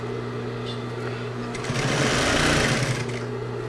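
An industrial sewing machine's motor humming steadily. About two seconds in it stitches for a second or so, a louder, fast rattle of the needle mechanism sewing through four layers of fabric, then drops back to the motor hum.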